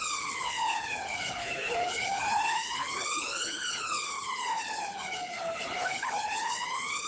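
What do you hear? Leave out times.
Emergency-vehicle siren wailing.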